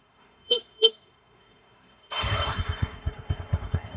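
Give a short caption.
A couple of short beeps.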